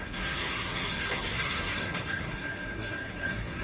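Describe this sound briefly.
Freight train wagons rolling past: a steady rumble of steel wheels on rail with clicks at the rail joints, over a thin, steady high-pitched whine.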